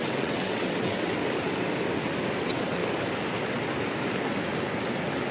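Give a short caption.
Steady rush of a fast-flowing river, swollen by rain.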